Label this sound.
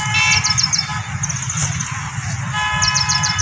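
vehicle horn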